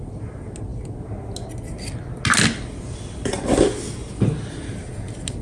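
Hot Wheels diecast toy cars being handled, with a few light clicks and rattles. The loudest comes about two and a half seconds in, and two smaller ones follow about a second and two seconds later.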